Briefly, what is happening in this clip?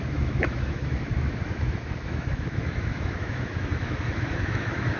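Steady low rumble of wind buffeting a handheld microphone over street background noise.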